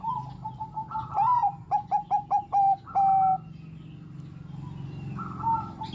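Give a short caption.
Bangkok-bred zebra dove (perkutut) cooing.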